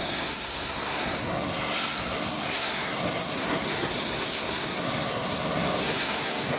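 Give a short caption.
Horizontal steam winding engine of a coal-mine shaft lift running.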